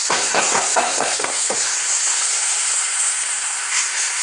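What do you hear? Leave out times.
Sliced onions with a splash of soy sauce sizzling hard in a hot skillet over a gas flame.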